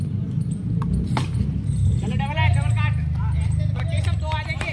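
A single sharp knock of a cricket bat hitting the ball about a second in, over a low rumble on the microphone, followed by players' voices calling out in short bursts.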